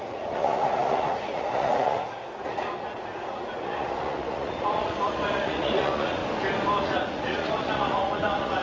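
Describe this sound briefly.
JR East E233-1000 series electric commuter train pulling out of a station and running close past the platform, a continuous loud rolling rush of wheels and cars as it gathers speed.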